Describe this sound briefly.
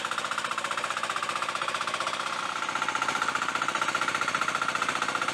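Hand tractor's engine running steadily as it plows wet rice-paddy soil on cage wheels.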